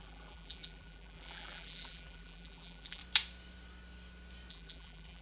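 Computer mouse and keyboard clicks: a quick pair of clicks about half a second in and another near the end, a few lighter taps around the middle and one louder key press just after, with a short soft hiss in between. A faint steady electrical hum underneath.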